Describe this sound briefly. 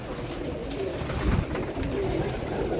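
Caged pigeons cooing.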